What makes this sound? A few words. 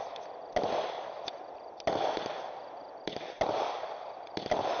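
fireworks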